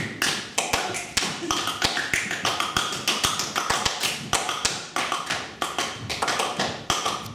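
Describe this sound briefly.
Tall carved wooden hand drums struck with bare hands in a fast, unbroken stream of strokes.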